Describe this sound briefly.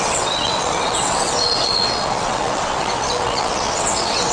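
Many small songbirds singing and calling over a steady drone of distant motorway traffic.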